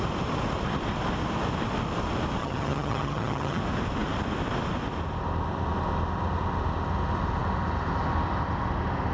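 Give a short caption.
Wind rushing over a wing-mounted microphone, mixed with the drone of a Van's RV-12's Rotax four-cylinder engine in flight and on a low approach.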